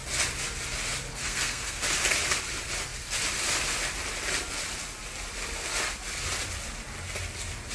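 Black plastic bag rustling and crinkling as it is handled, in irregular crackly bursts.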